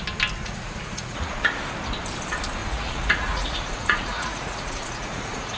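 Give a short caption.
Oil sizzling and crackling in a large wok over a wood fire, stirred with a wooden spatula.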